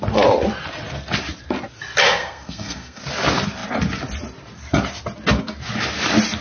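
Cardboard box being opened and rummaged through by hand: flaps rustling and scraping, with a few sharp knocks, the loudest about two seconds in.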